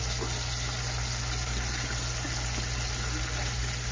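Salmon fillets sizzling steadily in hot olive oil in a stainless steel frying pan, with a few faint scrapes and taps of a metal spatula being worked under the fish to turn it.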